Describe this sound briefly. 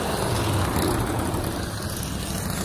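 Cruiser motorcycles riding past one after another, their engines running with a low rumble. The sound swells and fades several times as bikes pass close by.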